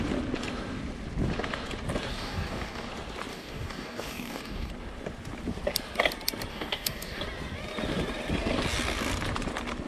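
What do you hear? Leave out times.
Cube Stereo Hybrid electric mountain bike being ridden along a trail: tyres rolling over dirt, wind buffeting the microphone, and frequent sharp clicks and rattles from the bike over bumps.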